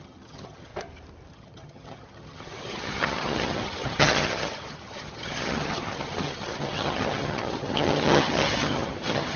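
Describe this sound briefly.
Wind gusting, swelling into long rushes and easing off again, with a couple of sharp clicks.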